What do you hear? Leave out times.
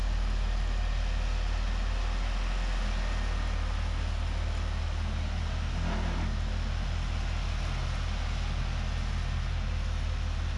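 Engine of a ride-on single-drum roller compactor running steadily as it drives over a gravel pad, a constant deep rumble.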